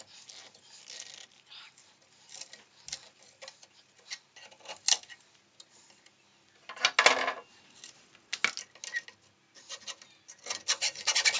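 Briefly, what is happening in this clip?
Metal clattering and knocking as an old, rusty meat cleaver is handled and clamped in a bench vise.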